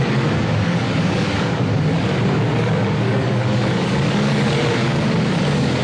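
Engines of many compact demolition derby cars running together, a loud, steady mix of several engine notes with no single crash standing out.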